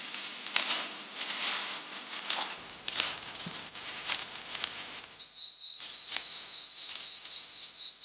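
Dry bean plants rustling and crackling in a series of bursts as they are pulled up and handled by hand. From about halfway, a steady high insect trill takes over, with a few faint rustles under it.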